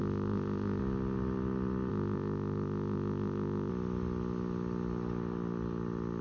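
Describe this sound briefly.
Federal Signal STH-10 outdoor warning siren winding down after its attack-signal test: one steady wail that slides slowly and evenly down in pitch and fades as the rotor loses speed.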